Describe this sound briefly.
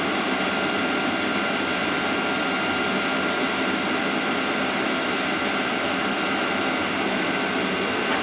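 Diesel air heater and a 12 V radial turbo blower fan running steadily: an even whirring with a few faint, steady high whines.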